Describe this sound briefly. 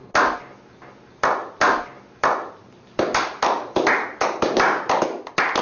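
A small group of people doing a slow clap.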